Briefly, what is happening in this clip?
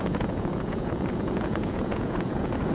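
Wind and road noise rushing over a bicycle-mounted camera's microphone while riding.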